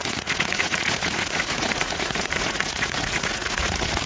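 Fish-shaped novelty firework fountain spraying sparks from its mouth: a steady hiss with dense crackling pops from the crackling stars throughout.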